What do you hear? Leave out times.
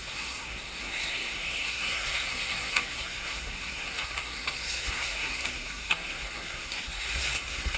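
1/10-scale electric off-road buggies with brushless motors racing round a grass and dirt track: a faint, steady high motor whine and tyre noise. Scattered short clicks run through it.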